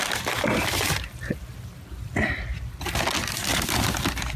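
Brown paper bag crinkling and rustling as a hand rummages inside it, in two spells: for about the first second and again from about three seconds in.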